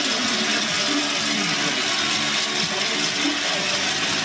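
Crowd of spectators cheering and shouting along the ski course, a steady mass of voices with single shouts rising and falling through it.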